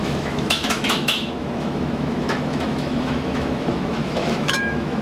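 Steady roar of a Chinese restaurant's wok burner and kitchen extractor, with a few sharp metal clanks of a ladle striking the wok. The clanks come in a quick cluster about a second in, then one more, then a last one near the end that rings briefly.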